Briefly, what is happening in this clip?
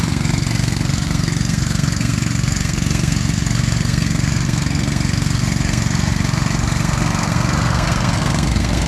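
Small engine running steadily at a constant speed, driving the water pump that feeds the hose used to wash freshly dug galangal.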